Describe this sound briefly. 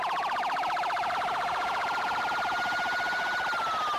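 Police car sirens sounding, more than one at once.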